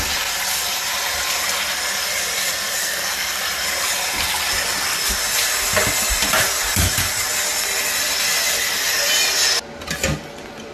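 Kitchen tap running steadily into a steel sink, with a few sharp knocks of dishware being handled partway through. The water stops abruptly about nine and a half seconds in.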